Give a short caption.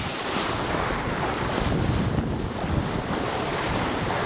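Wind in a 15–20 knot breeze buffeting the microphone, over the rush of water along a sailboat's hull as it sails. Steady noise that swells and eases with the gusts and waves.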